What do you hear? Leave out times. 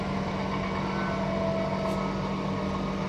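Transperth A-series electric multiple unit heard from inside a passenger car while running: a steady rumble of wheels on track under a constant hum, with the thin whine of the traction motors. The whine rises slowly in pitch.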